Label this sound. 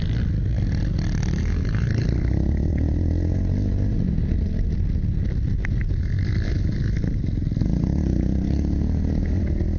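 dirt bike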